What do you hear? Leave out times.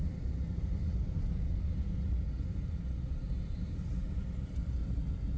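Steady low rumble of a road vehicle on the move, heard from inside it: road and engine noise.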